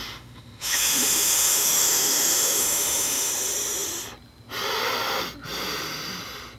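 A woman hissing like a snake, several long drawn-out hisses through the teeth with short breaks for breath between them.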